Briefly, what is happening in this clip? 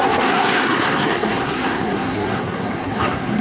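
Golden retriever paddling in a swimming pool.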